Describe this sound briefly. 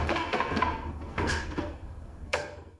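Metal parts clinking and scraping inside a Ford AOD transmission case as the center support is worked loose and pulled out by hand.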